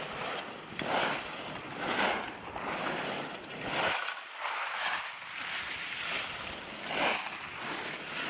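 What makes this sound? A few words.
skis on snow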